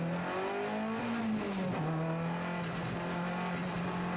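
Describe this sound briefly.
Engine of a turbocharged Opel Calibra race car heard from inside the cockpit, held at high revs under hard acceleration. Its pitch dips and climbs back several times as the driver lifts and changes gear for the corners.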